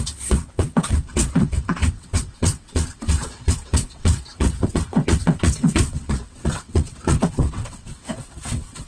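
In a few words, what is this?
dogs eating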